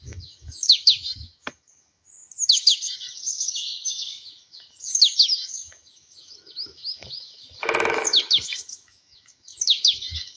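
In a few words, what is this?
songbird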